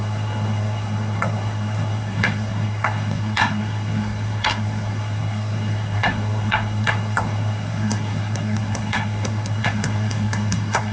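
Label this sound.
spoon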